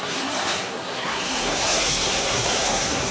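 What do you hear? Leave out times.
Bow wave of a sailboat motoring through a calm sea: water rushing and splashing against the hull, with some wind on the microphone.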